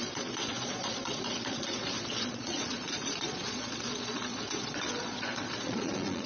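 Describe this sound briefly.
Scrambled egg sizzling faintly in oil in an iron karahi, with a metal spatula scraping and tapping against the pan.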